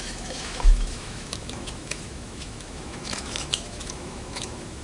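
Small folded paper slips rustling and shifting in a glass jar as one is picked out and unfolded. Faint scattered crinkles and small clicks, with a soft low thump about half a second in.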